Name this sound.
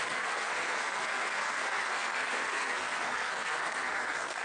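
applause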